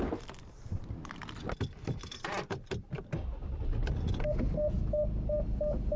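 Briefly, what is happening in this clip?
A few clicks and knocks of a car door.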